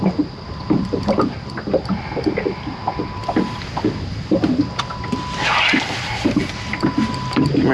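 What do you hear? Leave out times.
Scattered sharp knocks and clicks of fishing gear and movement in a boat, with a faint high tone that keeps coming and going.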